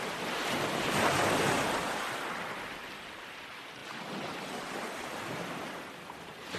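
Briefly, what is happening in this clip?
Waves washing up on a sandy shore.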